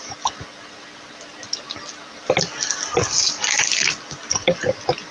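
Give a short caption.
Computer mouse and keyboard clicks, sparse and irregular.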